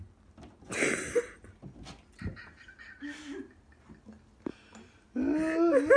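Cats chasing a laser dot, with scattered thumps and scrabbles from their paws landing and hitting the wall, and a noisy rush about half a second in. Near the end comes about a second of a loud, wavering, pitched vocal cry.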